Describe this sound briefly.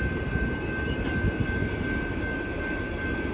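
Amtrak Siemens Charger diesel-electric locomotive and its passenger cars passing close by: a loud, steady rumble of the diesel engine and wheels on the rails, with a thin steady high whine.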